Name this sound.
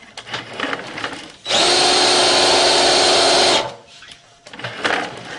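drain cleaning machine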